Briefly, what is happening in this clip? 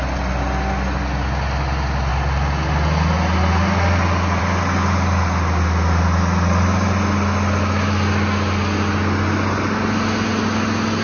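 1974 Peterbilt dump truck's diesel engine running low.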